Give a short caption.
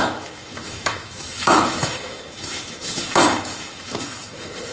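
Hand mixing flour and warm milk into dough in a stainless steel bowl.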